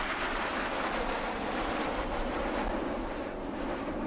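Jet noise from a formation of Red Arrows BAE Hawk T1 jets passing over, a loud, steady roar whose pitch falls as they go by.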